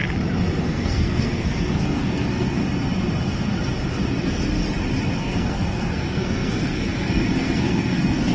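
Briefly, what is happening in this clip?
Intermodal freight train's wagons rolling past: a continuous steady rumble of wheels on rail.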